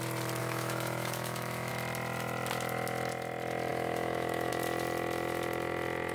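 Countertop vacuum sealer's electric pump running with a steady hum, drawing the air out of the bag so the plastic pulls tight around the food.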